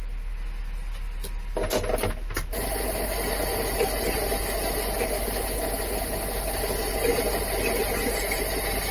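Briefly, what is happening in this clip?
Mini lathe running steadily, its motor and drive turning the chuck.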